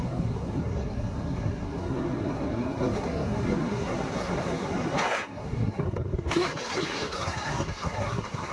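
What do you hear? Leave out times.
A truck engine drones steadily, heard from inside the cab. A warbling, trilling horn sounds over it in short bursts several times.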